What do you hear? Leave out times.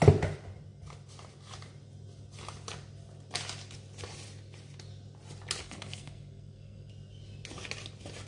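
Paper rustling and crackling as a folded instruction leaflet is opened out and handled, in short irregular bursts.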